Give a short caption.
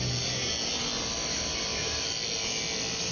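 Corded electric pet clipper running steadily as it trims the fur on a dog's face, its hum changing slightly as the blade moves through the coat.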